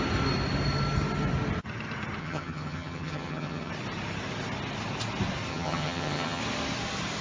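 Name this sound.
vehicle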